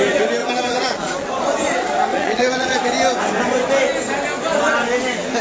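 Background chatter of many people talking at once, steady and unbroken.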